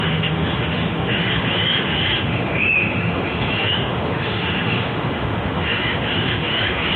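Songbirds singing outdoors: runs of short, repeated high chirps, with one louder call about two and a half seconds in.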